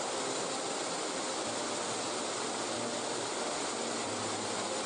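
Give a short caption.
Steady rush of river water running over rocks.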